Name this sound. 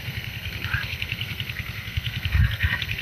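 birds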